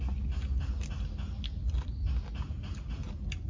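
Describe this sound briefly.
Close-miked chewing of boiled giant tiger prawn meat, with wet mouth noises and scattered lip smacks and clicks. A low steady rumble runs underneath.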